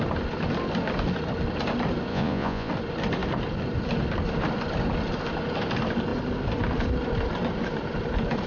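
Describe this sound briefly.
Inclined manure conveyor of a cowshed barn cleaner running, unloading manure and straw: a dense, steady clatter and rattle of chain and slats with many small knocks over a steady motor hum.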